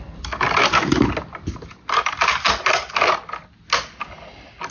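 Plastic toy vehicles and figures being handled and knocked together, a rapid clatter of small clicks and rattles in two bursts, about a second in and again from two to three and a half seconds in, then a lone click.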